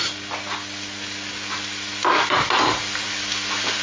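Chopped onions frying gently in oil in an enamel pot: a faint sizzle over a low steady hum, with a few sharp clacks about two seconds in.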